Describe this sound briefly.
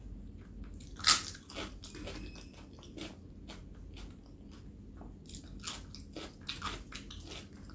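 Close-miked eating.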